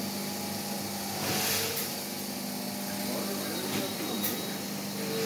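Blister packing machine running: a steady motor hum with its chain drive turning, broken by two short hisses, about one and a half seconds in and near the end.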